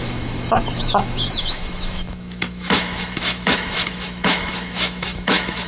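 Chicken clucking: short, separate clucks at an uneven pace, about one or two a second.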